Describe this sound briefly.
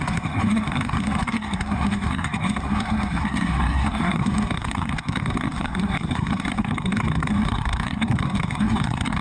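Buell XB9SX's V-twin engine running while the motorcycle is ridden, heard from a camera mounted on the bike.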